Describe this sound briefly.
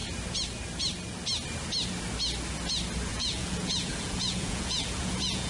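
Prairie dog alarm call for a coyote.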